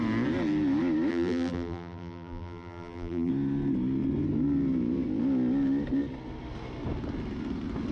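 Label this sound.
dirt bike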